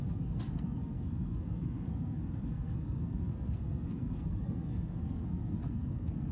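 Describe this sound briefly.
Steady low rumble of a jet airliner's cabin in flight: engine and airflow noise heard from a window seat.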